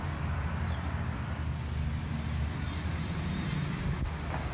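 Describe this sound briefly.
Steady low rumble of road traffic, a motor vehicle engine running.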